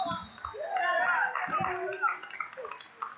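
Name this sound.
crowd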